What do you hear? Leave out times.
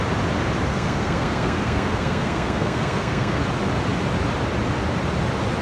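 Ocean surf washing on a beach: a steady, even rush with no single wave breaking out above the rest.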